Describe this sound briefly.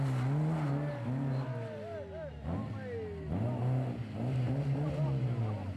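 Opel Ascona rally car engine revving hard, its pitch rising and falling again and again as the driver lifts off and gets back on the throttle through a tight bend.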